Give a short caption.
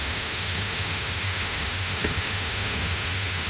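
N-gauge model trains (TOMIX E231 series) running on plastic track: a steady hissing rumble of small wheels rolling over the rail joints, with a low hum beneath and a few faint brief whines.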